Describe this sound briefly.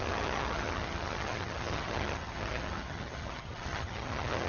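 Wind buffeting the microphone with a steady low rumble, over the wash of ocean surf.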